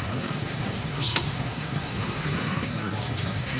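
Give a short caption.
Outdoor ambience: a steady low rumble.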